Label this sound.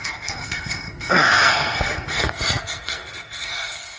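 human grunt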